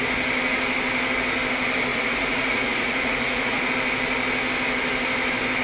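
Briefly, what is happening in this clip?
Steady fan or blower hum with a constant pitched tone in it, unchanging throughout.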